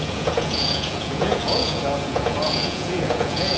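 Sunnen CK-10 cylinder hone working up and down in a bore of a Chevy 2.2-litre inline-four block, lightly honing the cylinder wall. A short high tone repeats about once a second, five times, over a steady low machine hum.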